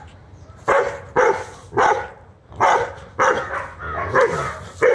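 Young Rottweiler barking in a run of about eight sharp barks, some coming in quick pairs: angry threat barking at a monitor lizard it is confronting.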